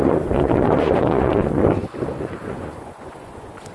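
Wind buffeting the microphone in gusts, loud for about two seconds and then easing off abruptly.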